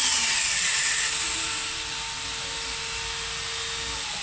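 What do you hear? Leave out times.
Handheld angle grinder running at high speed with a high whine, cutting a piece of PVC cornice trim.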